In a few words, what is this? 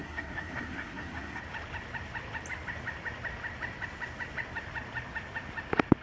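woodpecker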